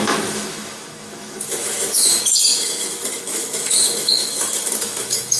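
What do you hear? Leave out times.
Experimental sound performance.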